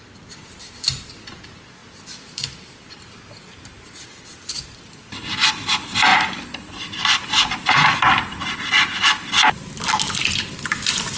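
A chef's knife slicing through a raw broccoli stem on a cutting board, with crisp, crunchy cuts in an irregular run. The cuts start about halfway through, after a few faint taps and rustles of the broccoli being handled.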